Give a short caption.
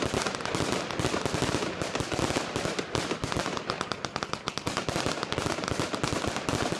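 107-shot single-ignition firework cake firing.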